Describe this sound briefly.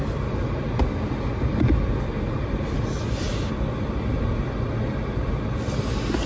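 Low, steady background rumble inside a car cabin.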